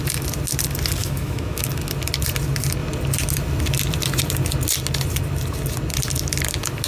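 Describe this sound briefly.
A foil trading-card pack being torn open by hand, its wrapper crackling and crinkling in a long run of sharp crackles.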